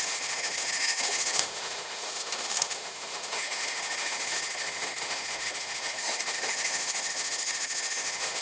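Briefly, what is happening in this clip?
Strip of P120 sandpaper pulled quickly back and forth, shoeshine-style, across a hardened steel knife blade in hand sanding, a steady rasping hiss.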